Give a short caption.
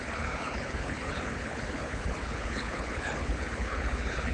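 Steady outdoor noise of wind rumbling on the microphone over the running water of a shallow stream.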